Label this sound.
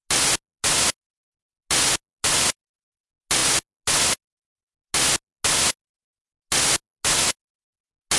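static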